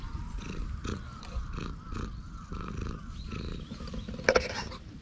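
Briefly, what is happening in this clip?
A tabby cat purring close to the microphone as it is stroked: a continuous low rumble that swells and fades.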